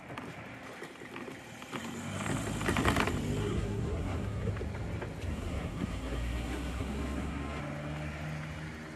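A motor vehicle's engine running close by. It swells to its loudest about three seconds in, then holds a steady low hum that fades near the end.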